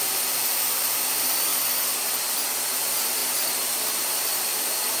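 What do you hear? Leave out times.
Parrot AR.Drone 2.0 quadcopter in flight: its four electric motors and propellers give off a steady whirring whine, a few thin high tones over a rushing noise, holding an even level throughout.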